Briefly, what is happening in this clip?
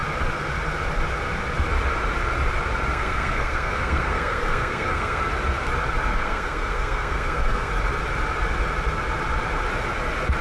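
Steady roar of a glassblowing studio's gas-fired furnace and glory-hole burners with ventilation fans: a low rumble under an even hiss.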